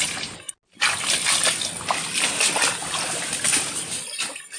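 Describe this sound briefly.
Footsteps through wet, leafy waterside plants, with leaves and stems rustling and crackling irregularly.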